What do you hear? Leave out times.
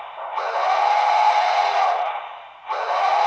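HO scale model steam locomotive's sound decoder playing a chime steam whistle through its small onboard speaker: four long blasts, the last the longest.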